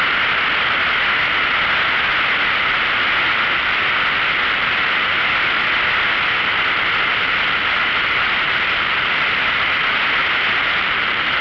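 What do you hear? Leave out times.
Steady wind rush over the microphone of a motorcycle riding at a constant speed, with the Yamaha XVS1300A Midnight Star's V-twin running beneath the wind noise.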